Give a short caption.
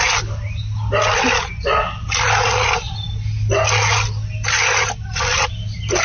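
Cow being milked by hand.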